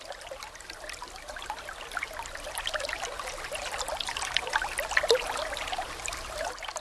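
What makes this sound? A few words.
waterfall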